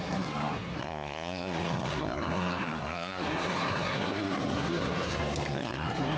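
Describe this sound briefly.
Motocross bike engines revving, their pitch rising and falling with the throttle as riders come down a dirt track.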